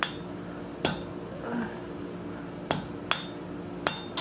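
Hand hammer striking red-hot steel held over a hot-cut hardy on the anvil, cutting off the end of a forge-welded scroll piece: about six irregularly spaced blows, some with a short metallic ring.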